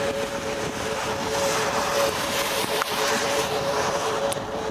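Steady rain and road noise from a car driving on a wet highway in a storm, with two steady tones running under it.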